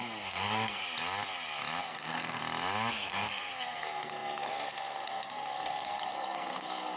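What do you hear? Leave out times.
Stihl MS 070 two-stroke chainsaw ripping lengthwise through a jackfruit log.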